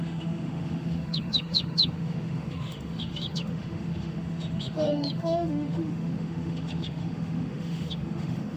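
Newborn ducklings peeping: many short, high chirps, thickest in the first half, with one lower, two-part call about four and a half seconds in.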